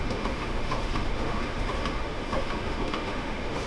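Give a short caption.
Chopped garlic sizzling in hot cooking oil in a pot as it is stirred, a steady hiss dotted with small crackling pops.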